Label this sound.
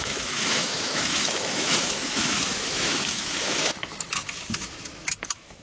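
wind noise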